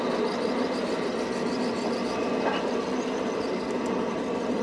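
Model passenger train rolling along the layout track: a steady whirring hum of wheels and drive, with faint quick clicking of wheels on the rails.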